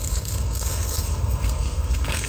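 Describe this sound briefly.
Dry fallen leaves crunching and scraping as a long-handled tool is worked in the leaf litter, with scattered sharp crackles over a low wind rumble.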